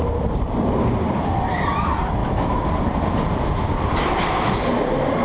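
Expedition Everest roller coaster train running along its track, a steady rumble heard from on board the car.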